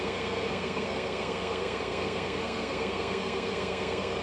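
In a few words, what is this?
diesel locomotive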